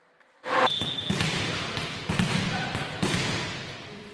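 A volleyball bounced on a wooden gym floor, about four thuds roughly a second apart, starting suddenly near the first second, each ringing on in the large hall.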